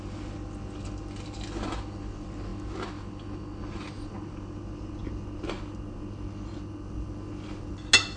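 Metal spoon working a fried egg on a ceramic plate: a few soft scrapes and squishes, then one sharp clink of the spoon against the plate near the end, over a steady low room hum.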